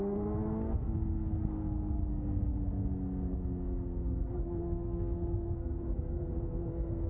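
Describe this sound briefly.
Suzuki GSX-R1000's inline-four engine heard from the rider's seat, mostly holding a steady note.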